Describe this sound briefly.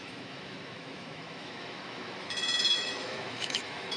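A tram running on street track.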